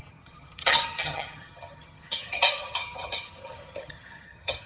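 Small metallic clicks and clinks of a propane hose's brass fitting being handled and threaded by hand onto the tank valve, beginning sharply about a second in and repeating irregularly.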